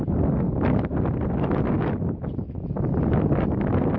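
Wind buffeting the microphone: a loud, low, steady noise with irregular gusts.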